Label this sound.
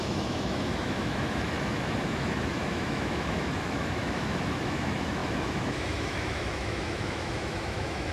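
waterfall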